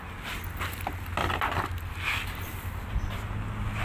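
Footsteps on gravelly ground, with a few scuffs and knocks; the loudest come about one and a half seconds in.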